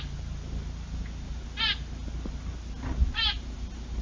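A finch calling three times, about a second and a half apart; each call is short and high, with a rapid waver.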